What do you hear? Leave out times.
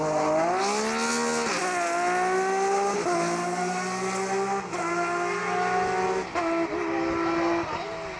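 BMW E46 3 Series coupe rally car engine. It drops in pitch as the car slows for a corner.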